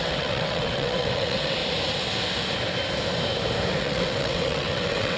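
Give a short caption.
Boeing 777-200LR's twin GE90 turbofan engines running at taxi power: a steady jet rumble with a thin high whine over it.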